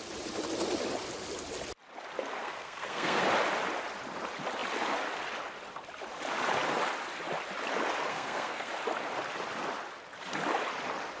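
Small lake waves washing and lapping at the shore, the water noise swelling and falling back every two to three seconds.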